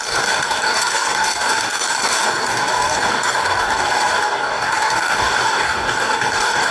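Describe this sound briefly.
Chain hoist running steadily as it lowers a load slung in lifting straps: a dense mechanical rattle with a steady whine.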